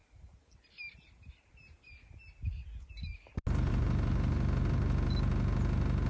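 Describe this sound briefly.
A bird gives short repeated chirps over a low rumble.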